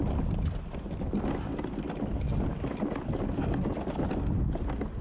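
Wind rushing over the microphone while walking, with scattered knocks and rustles from footsteps and carried fishing gear.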